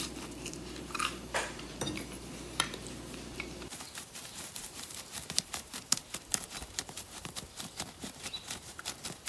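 A steady low indoor hum with a few clicks, cut off about three and a half seconds in. Then a dog digging in dry soil with its paws and snout: quick, irregular scratching and scraping of dirt.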